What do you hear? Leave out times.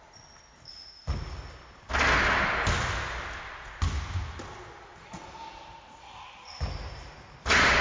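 Basketball banging on the hoop and wooden floor during a shooting drill in a hard-walled gym.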